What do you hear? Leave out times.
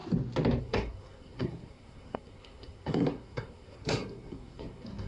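Hands working the rubber door seal of a front-loading washing machine and its outer wire spring clamp into place: irregular short rubbing and scraping strokes.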